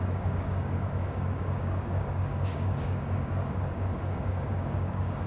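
Laminar airflow cabinet's blower running with a steady whir and low hum. A couple of faint, brief rustles or clinks come a little after halfway through.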